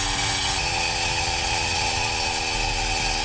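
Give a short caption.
Two-stroke chainsaw engine running at high revs and driving twin diamond blades that grind a groove into concrete. The engine pitch sags and recovers as the blades bite, and the sound jumps abruptly several times.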